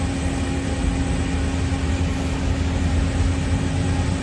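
CNC lathe running while cutting a thread on a steel workpiece: a steady machine hum with a constant low tone and an even hiss over it.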